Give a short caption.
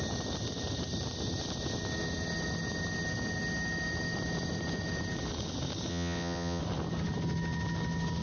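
Helicopter engine and rotor noise heard from inside the cabin in flight: a steady loud drone with a steady high whine over it.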